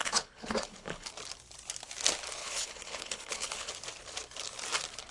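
Packaging being crinkled and handled, a string of irregular crackles and rustles as hands work into a wrapped parcel from a mail-order box, with one louder crackle midway.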